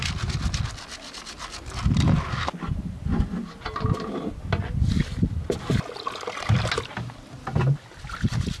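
Hands rubbing and scrubbing in a metal basin of water to wash rice, with uneven scraping, clicks and small splashes against the metal.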